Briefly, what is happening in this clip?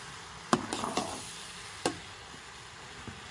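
A perforated metal skimmer stirring mayonnaise into a large metal pot of frying chicken and vegetables: a steady sizzle underneath.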